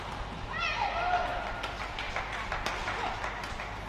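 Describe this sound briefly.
Badminton rallies: sharp clicks of rackets striking the shuttlecock, mixed with short high squeaks of players' shoes on the court mat, over a steady low arena hum.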